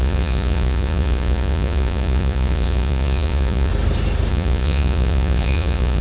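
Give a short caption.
Steady low rumble with an even hiss above it, and short faint high chirps scattered through it now and then.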